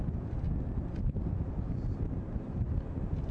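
Wind buffeting the microphone, a steady loud rumble.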